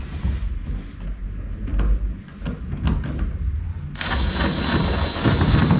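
Light clicks and knocks of tool and screw handling, then about two-thirds of the way in a cordless drill starts running steadily with a high whine, driving a screw.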